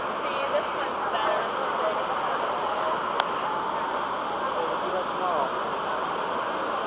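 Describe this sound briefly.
Niagara's American Falls pouring onto the boulders at its foot: a steady, unbroken rush of falling water.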